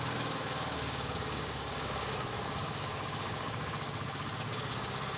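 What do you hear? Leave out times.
Inboard engine of an outrigger fishing boat (bangka) running steadily as the boat travels under way.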